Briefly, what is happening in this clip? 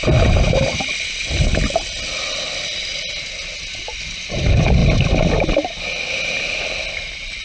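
Lake water gurgling and sloshing around a submerged camera, with scattered small clicks and knocks.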